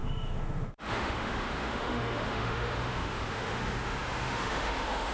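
Steady city road traffic noise from passing cars, with a strong low rumble.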